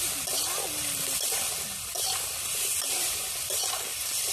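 Potatoes frying in spiced mustard-oil masala, sizzling steadily while a spatula stirs them, each stroke clicking against the pot, about five strokes a little under a second apart.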